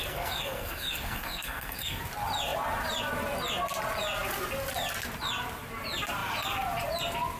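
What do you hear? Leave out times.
Chickens clucking.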